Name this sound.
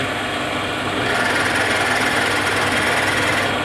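drill press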